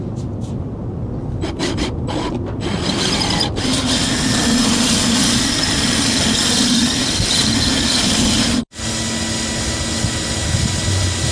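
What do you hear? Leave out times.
Tools at work on a car's drum brake: scattered sharp metal clicks and clinks.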